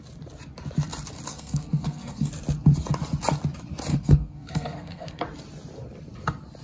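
A small gable-top paperboard carton of frozen strawberries being pulled open by hand: an irregular run of short knocks and crackles from the stiff cardboard, thickest between about a half and four and a half seconds in.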